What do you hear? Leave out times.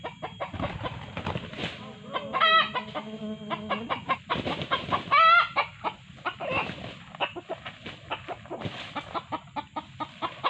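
Red junglefowl roosters clucking rapidly, with five loud, short, sharp calls spread through.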